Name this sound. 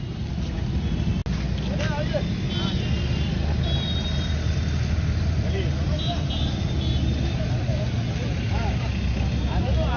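traffic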